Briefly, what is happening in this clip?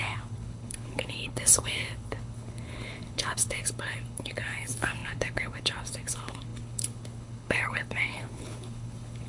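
A woman whispering close to the microphone, broken by many small sharp clicks and taps, over a steady low hum.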